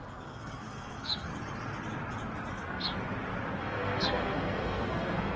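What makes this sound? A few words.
bird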